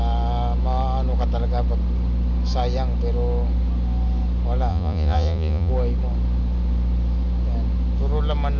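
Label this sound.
voices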